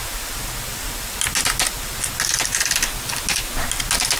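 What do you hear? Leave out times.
Typing on a computer keyboard: quick runs of key clicks in several short bursts, with pauses between them.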